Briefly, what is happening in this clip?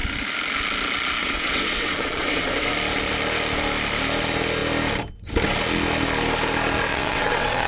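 DeWalt reciprocating saw cutting into a boat hull.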